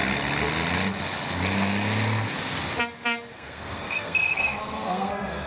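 Off-road trial truck's engine revving and labouring as it crawls through deep mud, its pitch rising and falling. About two and a half seconds in, two short loud sounds come close together, followed by a brief dip in the engine noise.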